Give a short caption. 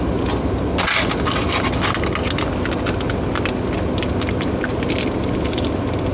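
A small printed paper packet crinkling as it is handled and torn open.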